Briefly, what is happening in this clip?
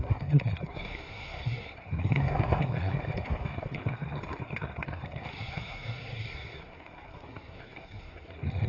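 Scuba diver's breathing heard underwater.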